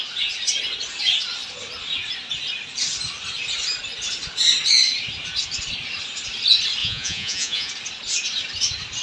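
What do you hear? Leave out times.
A colony of budgerigars chattering and chirping continuously, with louder bursts of squawking now and then.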